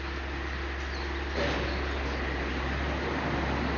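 Steady low outdoor rumble with an even hiss over it, a little louder from about one and a half seconds in.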